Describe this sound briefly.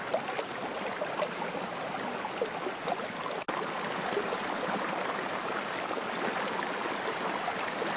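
Shallow rocky stream running and babbling steadily, with many small gurgles, and a thin steady high-pitched tone alongside.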